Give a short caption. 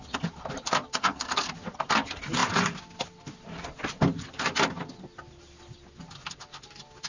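Sharp knocks and metallic clatter of bolts, nuts and a spanner against a metal wheelbarrow tray as a bolt is fitted through it by hand.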